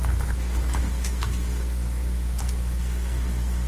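Computer keyboard typing: a few light, scattered keystrokes, mostly in the first second and a half, with one more past the middle, over a steady low electrical hum.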